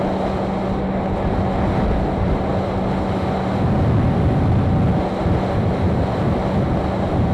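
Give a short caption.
Aprilia SR50R scooter's 50cc two-stroke single-cylinder engine at full throttle.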